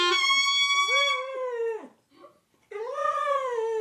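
A dog howling at a clarinet: two long howls, each rising and then falling in pitch, with a short pause between. The first starts just as a held clarinet note cuts off.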